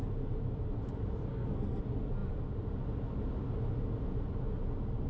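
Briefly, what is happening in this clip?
Steady low rumble of a Daihatsu Atrai kei van driving at speed on an expressway, mostly tyre and wind noise.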